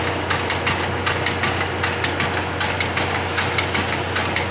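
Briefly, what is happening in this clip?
Steam locomotive C58 363 standing with steam up.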